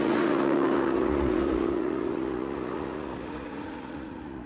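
Mercedes-AMG GLE 63 S Coupe's twin-turbo V8 driving away at steady speed: a low, steady engine note that slowly fades as the car recedes.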